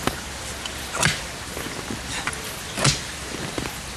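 Small spade blade chopping down into grass turf to cut it free, two sharp strikes nearly two seconds apart with a fainter one just after the start.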